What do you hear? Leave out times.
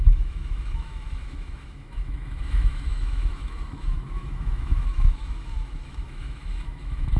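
Sliding down a groomed ski run.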